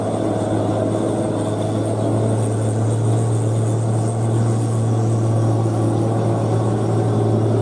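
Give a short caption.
Hino 500 dump truck's diesel engine pulling steadily up a grade under a load of sand, growing louder as the truck nears and passes.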